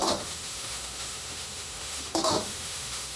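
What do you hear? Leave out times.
Fried rice being stir-fried in a wok with a steel ladle.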